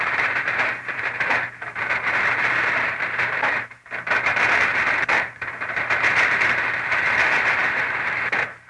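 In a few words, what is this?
roller conveyor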